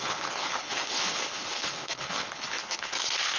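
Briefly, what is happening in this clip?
Plastic bag and bubble wrap crinkling and rustling in irregular handfuls as a small telescope is unwrapped.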